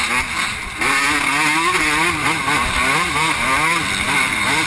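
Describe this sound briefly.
Vintage 125 cc two-stroke motocross bike revving hard through the gears, its engine pitch climbing and dropping again and again as the rider shifts and rolls off, with wind rushing over the helmet-mounted microphone.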